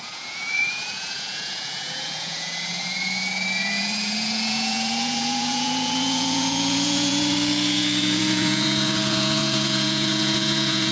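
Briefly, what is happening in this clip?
T700 radio-controlled model helicopter spooling up from rest.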